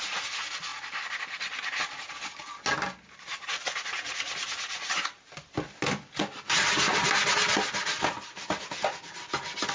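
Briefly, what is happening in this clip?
A metal PC case panel being scrubbed with a brush and sponge in soapy water in a stainless steel sink: rasping scrub strokes and water sloshing, with repeated knocks and clatters of the panel against the sink.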